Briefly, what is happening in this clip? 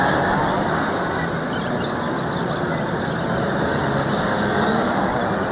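Steady road traffic noise.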